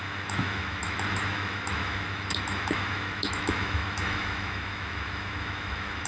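Computer mouse clicking: about a dozen short, sharp clicks at irregular intervals, several coming close together around the middle, over a faint steady hiss.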